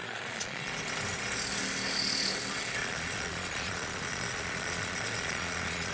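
Small metal lathe running, its four-jaw chuck spinning a steel carburettor flange while a boring tool opens up the bore. A steady motor and gear hum with cutting noise, and a brief high-pitched cutting sound about one and a half seconds in.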